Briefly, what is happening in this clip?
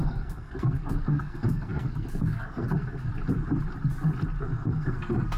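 Sea water rushing and splashing along the hull of an outrigger canoe under paddle, with wind on the microphone.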